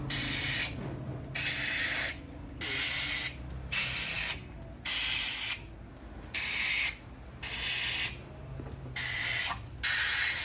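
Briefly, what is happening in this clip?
Compressed air blown through a hose nozzle into the cylinder-head bolt holes of a 2L engine block, clearing out loosened dirt and rust from the threads.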